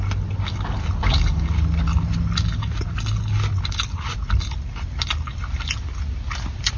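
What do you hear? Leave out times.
A person chewing a hamburger close to the microphone: a run of irregular wet mouth clicks and smacks as the bun and patty are chewed.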